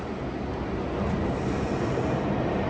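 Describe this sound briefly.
New York City subway train moving through the station.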